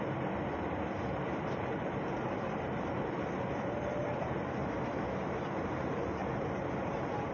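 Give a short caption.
Airliner cabin noise at cruise: a steady, even rush of engine and airflow noise.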